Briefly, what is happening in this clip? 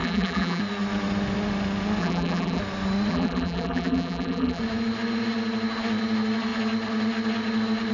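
An H-frame quadcopter's motors and propellers, heard close up from its onboard camera: a loud, steady hum with overtones.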